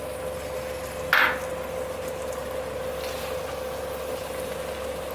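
Chicken curry frying faintly in a pan while a wooden spatula stirs it, with one short scrape about a second in. A steady hum runs underneath.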